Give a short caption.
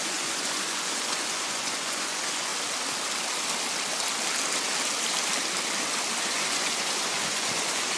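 Heavy rainwater runoff rushing down a steep tarmac lane like a stream in flood, a steady rushing of water.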